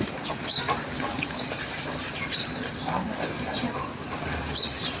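Hand pressing and crumbling dry, powdery soil, a faint soft crunching and rustling. Birds chirp at intervals over it, and a short louder call comes near the end.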